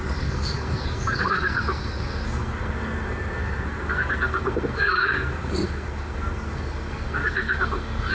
workum: suderséleane - the city, the country & me: frogs
the city, the country & me: june 25, 2015
Workum, Netherlands